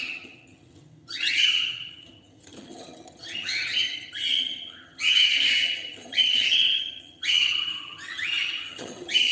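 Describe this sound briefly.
Cockatiels in a cage calling again and again: short, high screechy calls that come in quick runs of two or three, with brief pauses between.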